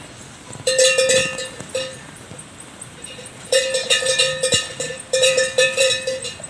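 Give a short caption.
Bells hung on grazing cattle and a water buffalo clanking in irregular bursts of ringing as the animals feed, with short quiet gaps between the bursts.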